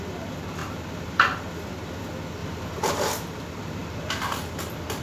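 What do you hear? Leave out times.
A few separate clicks and knocks of small hard tools and fittings being handled.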